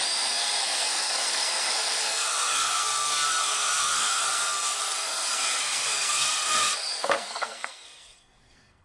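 Corded circular saw cutting across a pine board: a high motor whine over the noise of the blade going through the wood for about seven seconds. Then the cut ends, the motor winds down with a falling whine, and there are a few knocks.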